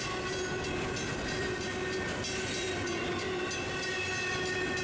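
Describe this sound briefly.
Double-stack intermodal container well cars rolling steadily through a road crossing, a continuous loud rumble and clatter of steel wheels on the rails, with the crossing signal's mechanical bell ringing along with it.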